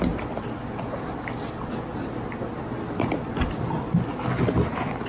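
People chewing Hot Cheetos Puffs with their mouths open to the microphone: irregular crunches and wet mouth clicks, a few sharper snaps among them.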